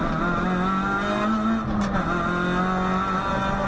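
Peugeot 106 rally car engine heard from inside the cabin, pulling hard under full throttle: its note climbs steadily, dips briefly about two seconds in, then holds level at high revs.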